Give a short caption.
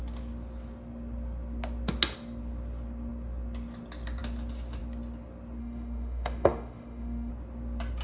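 Scattered light clicks and sharp taps, irregular and a few at a time, over a steady low hum.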